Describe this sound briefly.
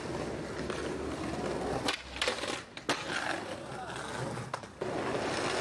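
Skateboard wheels rolling on concrete and paving slabs, a steady rumble broken again and again by sharp cracks as boards are popped, land and clatter. The sound comes from a string of short clips that cut abruptly from one to the next.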